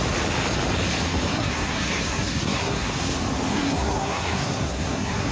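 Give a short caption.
Jet engines.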